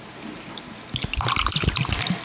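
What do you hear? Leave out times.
Water and ice shaken in an upturned Stanley tumbler, with scattered clinks and splashes and water dripping from the lid.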